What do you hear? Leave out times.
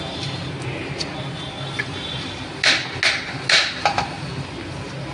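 Small kitchen knife cutting boiled potato over a plate.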